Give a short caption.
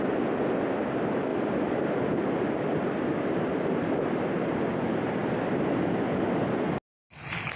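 Steady rushing of a muddy river in flood, a torrent running in spate.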